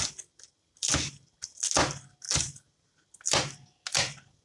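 Kitchen knife chopping green chillies on a plastic cutting board: about eight separate sharp strikes at an uneven, unhurried pace.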